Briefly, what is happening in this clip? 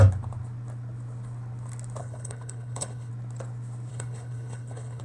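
Trading cards and their cardboard packaging being handled.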